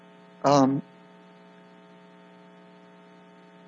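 A man's voice says one short word about a second in, then pauses. Under it a faint, steady electrical hum runs, a low buzz with a ladder of higher overtones.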